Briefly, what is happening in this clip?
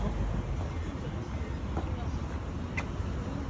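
Outdoor city ambience: a steady low rumble of road traffic with faint background voices.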